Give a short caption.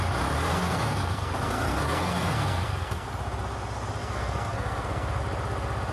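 2023 Yamaha R15M's 155 cc single-cylinder four-stroke engine idling through its stock exhaust, with throttle blips.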